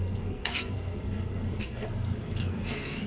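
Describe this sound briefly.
Hand peeler scraping the ridged green skin off a ridge gourd in short, irregular strokes, over a steady low hum.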